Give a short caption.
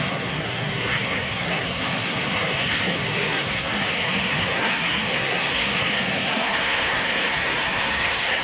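Bulleid West Country class steam locomotive 34007 Wadebridge drifting slowly into a station.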